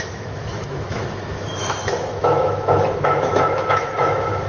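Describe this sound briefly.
Drip coffee bag packaging machine running.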